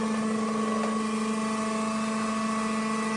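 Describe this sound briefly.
Hydraulic sawdust baling press running, its motor and hydraulic pump giving a steady hum whose pitch pattern shifts a few times as the press works through its cycle.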